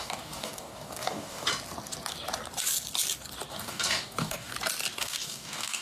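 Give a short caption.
A chocolate Labrador chewing raw bone-in meat, with many irregular crunches as it bites through.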